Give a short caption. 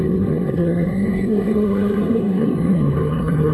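Race truck engine running at racing speed.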